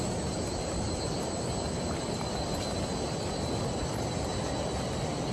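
Forest ambience: insects droning on a steady high note over a steady low rushing noise.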